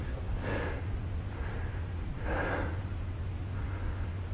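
A person breathing close to the microphone: three breaths about two seconds apart, over a steady low hum.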